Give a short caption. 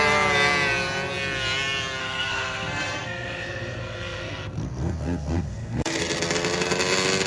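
Snowmobile engines in a drag race, in a series of short clips: the loudest is close up on a racing sled, and several times a sled launches with its engine pitch climbing sharply as it accelerates away.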